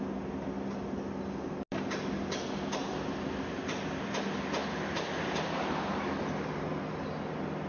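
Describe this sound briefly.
A steady machine hum under a broad rumble, with scattered light clicks and knocks.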